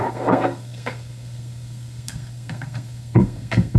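Hand tools being handled on a tabletop: a few faint clicks, then one sharp knock about three and a half seconds in, as a ratchet and socket extension are picked up.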